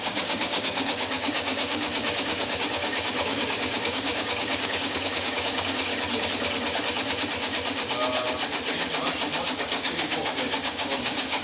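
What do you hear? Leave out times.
Quanser Shake Table II running, driving its platform and the model bridge on it back and forth: a steady mechanical hiss with a rapid, even pulse.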